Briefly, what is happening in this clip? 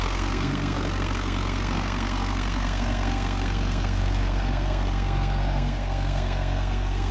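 Mahindra Yuvo Tech+ 585 4WD tractor's diesel engine running steadily and loud, close to the microphone.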